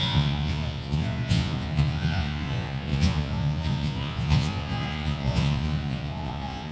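Echoing indoor-hall hubbub of children's and onlookers' voices, with scattered thumps of a ball on the hard court floor.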